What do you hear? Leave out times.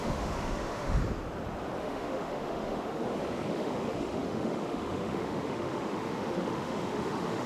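Shallow mountain stream rushing steadily over a rocky riffle.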